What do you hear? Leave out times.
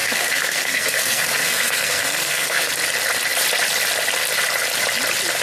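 Small whole fish deep-frying in hot oil in a pot, a dense, even sizzle full of fine crackles.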